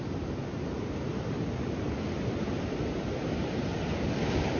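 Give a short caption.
Ocean surf breaking and washing up a sandy beach, a steady rushing that swells and eases as each set of waves comes in.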